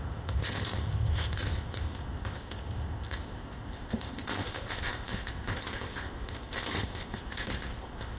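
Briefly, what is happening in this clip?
Nylon trimmer line being threaded through and wound onto a plastic strimmer spool by gloved hands: irregular light clicks, taps and rustles of line and plastic parts.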